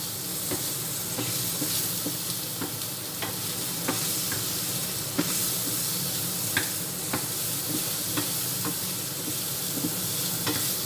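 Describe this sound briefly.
Diced beef sausage and garlic sizzling in hot oil in a pan, stirred with a wooden spatula that scrapes and clicks against the pan now and then.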